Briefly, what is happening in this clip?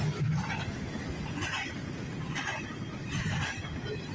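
A CN freight train rolls past close by with a steady low rumble.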